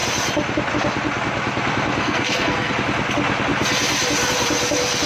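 Engine of a mobile circular-saw sawmill running steadily with a fast, even pulse, while the saw blade rips through a board with a loud hissing cut.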